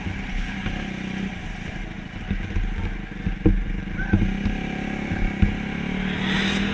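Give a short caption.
Dirt bike engine running steadily at low speed, heard up close on board, with a few sharp knocks and rattles.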